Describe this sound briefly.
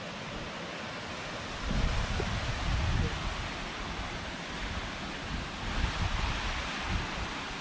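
Waterfall, a steady rushing of water.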